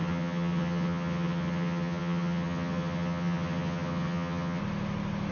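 Steady low mechanical hum with a fine, even pulse, the sound of machinery running.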